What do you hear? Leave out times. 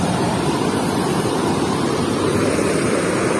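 Steady rush of river water pouring through the open sluice gate of a movable weir and churning below it.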